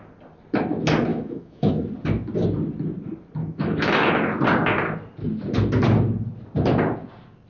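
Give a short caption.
Foosball table in play: irregular sharp knocks and clacks as the ball is struck by the players' figures and bangs off the table's walls, with the rods being worked.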